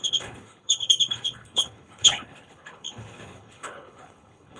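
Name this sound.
lovebird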